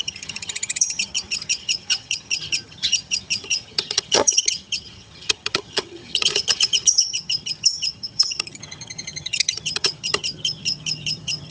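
Fischer's lovebird chattering in long runs of rapid, high chirps, many a second, broken by short pauses, with a few sharper clicks about four seconds in.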